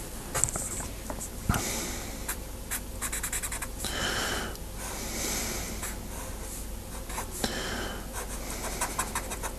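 Fineliner pen drawing on paper: a run of short, faint scratchy strokes with a sharper tick about one and a half seconds in.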